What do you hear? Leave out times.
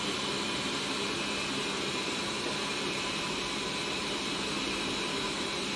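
Xiaomi Mi Robot Vacuum running steadily while cleaning. Its suction gives an even rush of air with a low hum and a higher whine on top.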